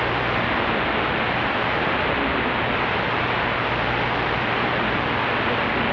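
Steady shortwave static hiss from a Racal RA-17 valve receiver, tuned to a very weak 15140 kHz broadcast that is lost in the noise, with a faint low hum underneath.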